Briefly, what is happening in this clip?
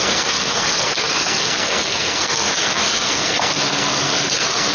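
Steady rain falling.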